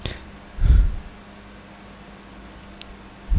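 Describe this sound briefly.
A few sharp computer mouse clicks, with three short, dull low thumps on the microphone.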